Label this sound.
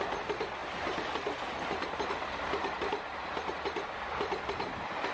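diesel train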